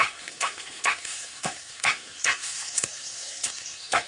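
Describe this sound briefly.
Cleaver chopping leafy greens on a wooden cutting board.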